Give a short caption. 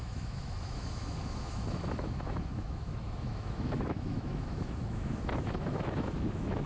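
Heavy wind buffeting the microphone while moving fast downhill on a road: a steady low rumble, with a few faint irregular ticks.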